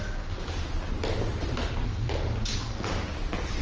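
Scattered short taps and scuffs of fencers' footsteps on a sports hall floor, about six at irregular intervals, over a steady low hum of the hall.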